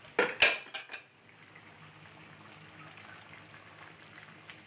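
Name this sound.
cooking pan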